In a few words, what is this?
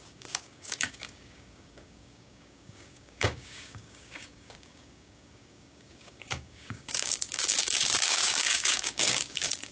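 card pack wrapper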